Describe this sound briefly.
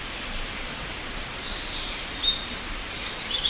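Small songbirds chirping and twittering in quick, high notes.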